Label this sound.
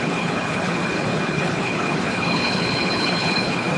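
machinery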